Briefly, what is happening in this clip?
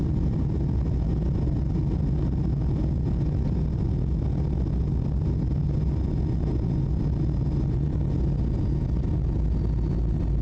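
Light aircraft's engine drone heard inside the cabin in flight, loud, low and steady without change.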